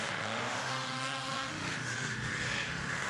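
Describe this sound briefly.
Vintage motocross bikes racing, several engines revving up and down in pitch through throttle and gear changes.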